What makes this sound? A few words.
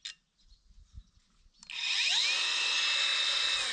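angle grinder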